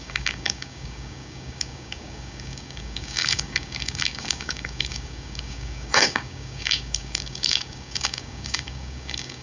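Plastic spatula stirring glossy slime in a glass bowl: scattered sticky crackles and pops, with one sharp click about six seconds in, the loudest.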